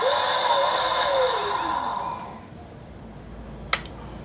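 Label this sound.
electric scooter motor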